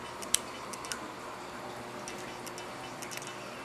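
Steady background running-water and bubbling noise from a reef aquarium's circulation, with scattered faint clicks and drips.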